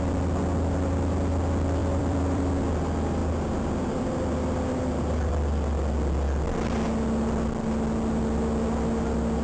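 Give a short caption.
Engine and road noise heard from inside a moving vehicle: a loud, heavy rumble with a steady droning tone that steps lower a few times.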